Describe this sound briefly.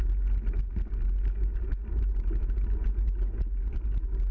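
Mountain bike ridden fast over dirt singletrack, heard through a GoPro in its housing: a steady low rumble of wind buffeting and trail bumps coming through the mount.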